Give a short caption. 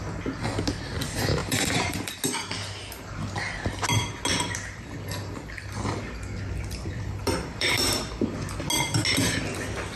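Metal spoons scraping and clinking against bowls as children scoop up rice. The clinks are irregular.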